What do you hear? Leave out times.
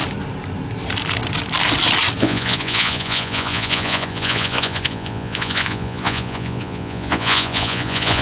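Plastic wrapping of firework packs crinkling and rustling as the packs are handled and shifted about in a cardboard box, in uneven spells with short pauses.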